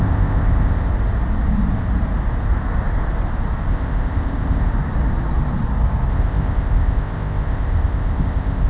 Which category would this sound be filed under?
Soundscapes > Nature